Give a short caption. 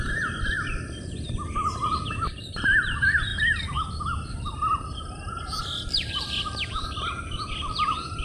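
Birds chirping and calling over one another in a continuous, busy chorus of short, quick notes, with a steady high hiss underneath.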